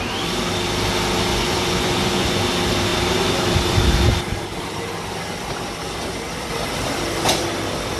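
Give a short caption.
iRobot Roomba i7 robot vacuum running, with a steady motor and brush hum.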